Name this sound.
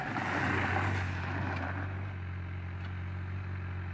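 motorcycle engine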